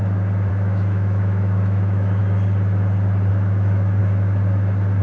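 Microwave oven running: a steady low hum with an even whir of the fan over it.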